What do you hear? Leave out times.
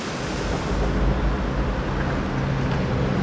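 Steady riverside ambience: a broad rushing hiss of flowing water and wind.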